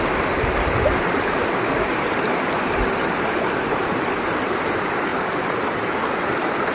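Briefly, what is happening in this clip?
Shallow stream rushing over rocks and a low stone ledge.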